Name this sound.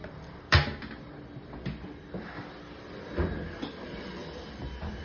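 knock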